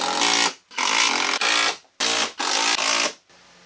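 Cordless impact driver run in short, rhythmic bursts of motor whine, stopping and starting about four times and falling silent about three and a half seconds in.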